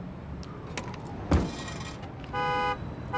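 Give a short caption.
Two sharp thumps.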